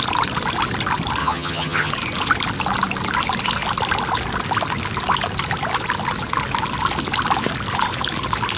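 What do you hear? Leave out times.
Stoneware jar fountain: a thin stream of water pouring from the mouth of a tall jar and splashing steadily into the water below, a continuous trickling patter.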